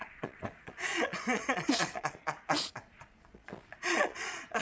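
A young man laughing in repeated short, breathy bursts, the loudest about four seconds in.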